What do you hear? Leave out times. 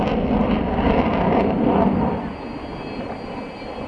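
Sukhoi Su-27 fighter jet flying past.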